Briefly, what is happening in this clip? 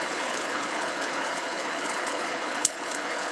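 Coke forge fire burning under an air blast while a knife blank heats in it.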